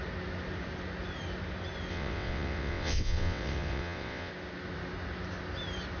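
A single shot from a Brocock BRK Ghost .177 PCP air rifle about three seconds in: one sharp crack with a short low thump after it. A few short bird chirps and a steady low hum sit underneath.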